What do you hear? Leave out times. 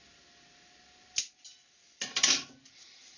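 Scattered sharp clicks and taps of a thin, stiff milk-bottle-plastic template being handled and pressed against the cast-iron saddle and bed way of a lathe.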